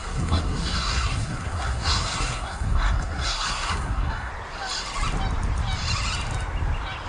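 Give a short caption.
Geese honking repeatedly, with wind rumbling on the microphone.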